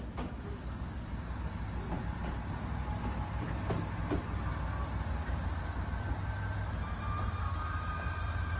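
JR Kyushu KiHa 220 diesel railcar pulling into the platform, its diesel engine humming and its wheels clicking over rail joints, growing louder as it draws alongside. High squealing tones come in near the end as it brakes.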